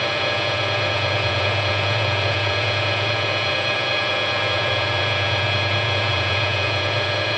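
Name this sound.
lathe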